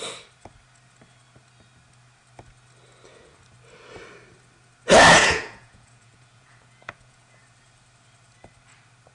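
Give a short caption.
A person's loud, breathy noise bursts.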